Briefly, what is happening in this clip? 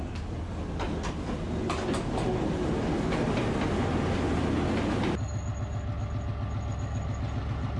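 Sri Lankan diesel trains running past in several cut-together clips, a steady low engine sound with wheels clicking over the rail joints.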